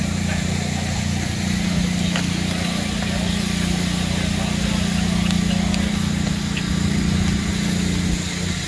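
Heavy diesel truck engine idling steadily, an even low hum.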